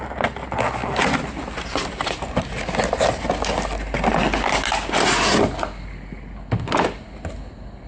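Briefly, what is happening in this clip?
Unboxing handling noise: plastic packaging crinkles and rustles against a cardboard box, with scattered clicks and knocks.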